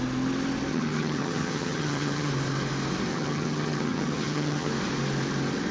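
Motorboat engine opening up to tow a tube: its pitch rises about the start, then holds steady at speed, over the rush of the wake and wind.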